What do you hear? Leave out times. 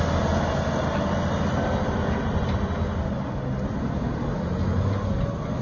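Volvo A40F articulated dump truck's diesel engine running and revving up and down as the truck drives and works.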